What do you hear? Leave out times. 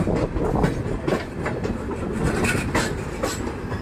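Rumble and rapid clickety-clack of passenger coach wheels running at speed over rail joints and points, alongside another train on the next track, with sharp metallic clanks scattered throughout.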